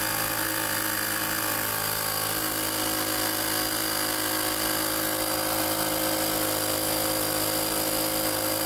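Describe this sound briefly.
Small 12-volt 300 psi portable air compressor running steadily, its motor-driven pump forcing air into a balloon.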